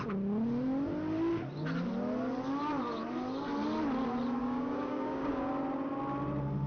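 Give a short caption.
Single-turbo MkIV Toyota Supra engine being revved hard again and again, rising and falling in pitch.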